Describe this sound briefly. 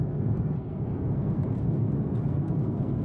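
Steady low rumble of airliner cabin noise in cruise inside an Airbus A330-200: engine and airflow drone, with a few faint light clicks.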